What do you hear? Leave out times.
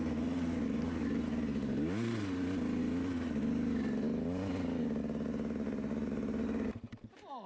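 KTM dirt bike engine riding snowy single track.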